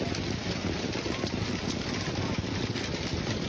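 Golf-ball-sized hail pelting down hard: a loud, continuous clatter of countless hailstones striking. It stops suddenly at the end.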